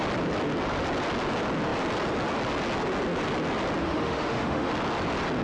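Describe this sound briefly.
Steady rushing wind noise on an FPV model airplane's onboard microphone, unchanged as the plane glides and descends, with no clear motor tone.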